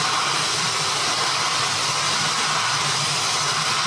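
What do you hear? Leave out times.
Shot-blasting nozzle running continuously: a steady hiss of compressed air and abrasive shot blasting a steel pinball held under it.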